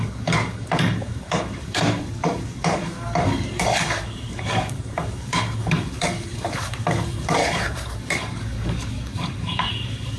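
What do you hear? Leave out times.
A spatula scraping and knocking against a stainless-steel pan in repeated, irregular strokes as a browning spice mixture is stirred, with the mixture sizzling as it fries.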